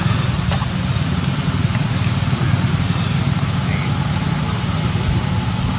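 Steady low rumble of outdoor background noise, with a few faint light ticks. The sound cuts out completely for about half a second near the start.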